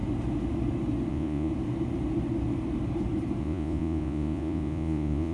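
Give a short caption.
Jet airliner cabin noise during descent: a steady low rumble of engines and airflow, with a faint steady whine above it.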